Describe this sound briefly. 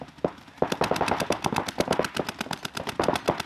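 Paintball markers firing.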